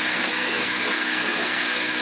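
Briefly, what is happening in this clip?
Festool Carvex 420 jigsaw running steadily as it cuts a curve through 42 mm thick timber, the blade set to zero pendulum so it strokes straight up and down.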